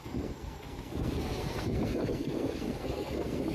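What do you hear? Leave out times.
Wind gusting on the microphone over a farm tractor's engine running as it pulls a cultivator through the field; the rumble rises and falls with the gusts.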